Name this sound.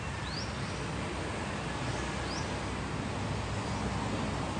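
vehicle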